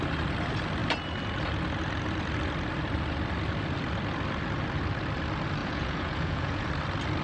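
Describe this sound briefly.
Vintage tractor engines running steadily, the nearest one pulling a mounted plough through the field.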